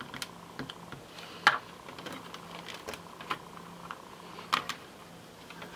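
Scattered light plastic clicks and taps as a clear stamp is inked on an ink pad and the clear hinged lid of a Hampton Art Stamp Perfect stamping tool is brought down onto the card and lifted again. The two sharpest clacks come just under two seconds in and near five seconds in.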